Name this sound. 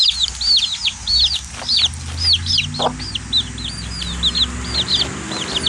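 chick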